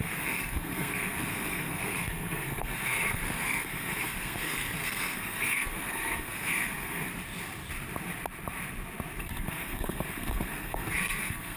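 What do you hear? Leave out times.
Wind rushing over a GoPro's microphone while a horse is ridden across grass, with the rumble of hooves and tack underneath and a few sharp clicks.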